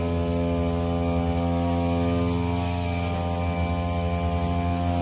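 Sumo backpack brush cutter's two-stroke engine running at a steady high speed while trimming grass, a constant drone with no change in pitch.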